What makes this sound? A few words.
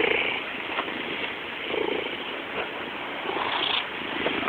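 cat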